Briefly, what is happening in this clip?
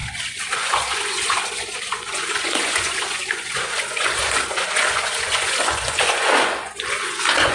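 Blocks of dry roasted dirt crumbled by hand into a basin of water.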